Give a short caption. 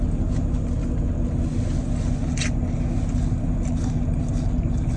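Steady low hum of a car engine idling, heard inside the cabin.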